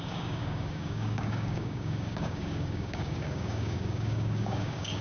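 A basketball bouncing on the court several times, about a second apart, over a steady low background rumble.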